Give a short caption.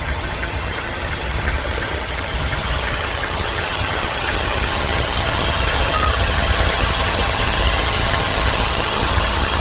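Semi-truck's diesel engine running steadily at low revs, heard from inside the cab as the tractor-trailer is eased slowly into a parking spot.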